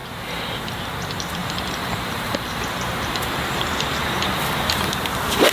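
A steady outdoor background hiss, then near the end a single sharp click of a nine iron striking a golf ball.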